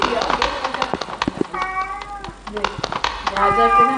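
Cat meowing: one drawn-out meow about two seconds in and another starting near the end, after a run of light clicks and taps in the first second and a half.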